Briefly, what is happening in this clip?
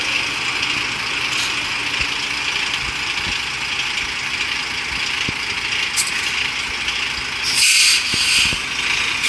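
Road traffic around a slow-moving articulated flatbed lorry: a steady hiss of engine and road noise.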